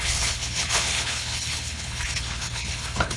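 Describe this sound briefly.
Plastic oven cooking bag rustling and crinkling as it is gathered up and twisted shut.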